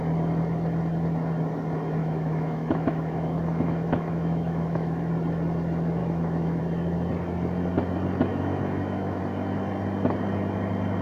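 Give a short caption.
Vehicle engine running steadily while travelling.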